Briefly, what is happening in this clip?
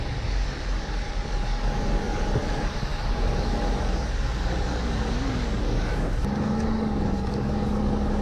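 Snowmobile engine, a Ski-Doo Skandic 900 ACE, running steadily with its pitch rising and falling a little as it travels.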